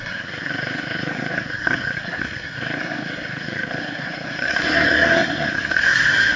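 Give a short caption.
Honda CRF230F dirt bike's air-cooled single-cylinder four-stroke engine running under way, heard from on board, its revs rising and easing with the throttle.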